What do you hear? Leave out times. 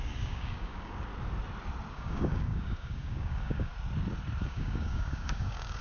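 Yu Xiang F11 Apache RC helicopter flying.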